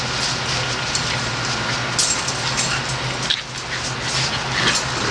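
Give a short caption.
Borador dog barking.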